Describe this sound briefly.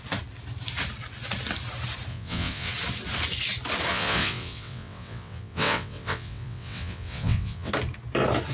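A fabric cushion cover rustling and scraping as it is worked over a block of upholstery foam, in irregular bursts, with a few sharp knocks.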